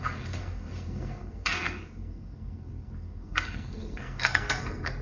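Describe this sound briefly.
Metal clinks and taps of a chrome shower mixer body and an open-end steel spanner against its union nuts and the wall connectors as the nuts are threaded on and tightened, with a few sharper knocks and stretches of denser clattering.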